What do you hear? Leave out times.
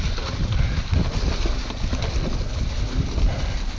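Wind buffeting the action camera's microphone while a Scott Scale 950 hardtail mountain bike rolls over a leaf-strewn dirt trail.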